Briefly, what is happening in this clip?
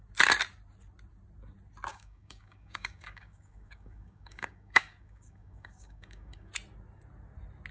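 Unboxing of a small wireless mouse: scattered taps and rustles of a cardboard box being handled.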